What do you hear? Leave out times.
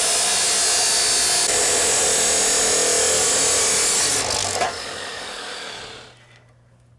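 Abrasive chop saw running and grinding through a bundle of steel chainsaw chain.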